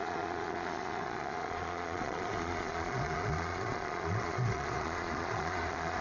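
Lada Niva (VAZ-2121) engine running at steady revs under load as its wheels spin in deep sand, the car stuck and not climbing out. A steady whine runs throughout, and an uneven low rumble joins about a second in.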